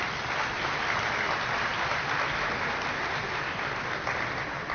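An audience applauding, a steady clapping that dies down near the end.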